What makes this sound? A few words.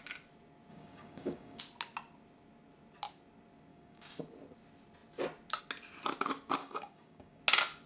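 frying food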